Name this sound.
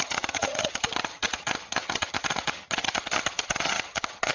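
firecracker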